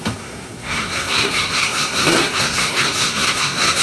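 Inkjet-printed freezer paper rubbed hard against a poplar board to burnish the print into the wood, in faint, quick back-and-forth rasping strokes starting about a second in.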